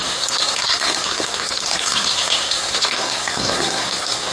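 Batter-coated cauliflower florets deep-frying in hot oil in a metal kadhai: a steady crackling sizzle full of small pops as the batter cooks toward crisp, while a slotted metal spoon turns the pieces over.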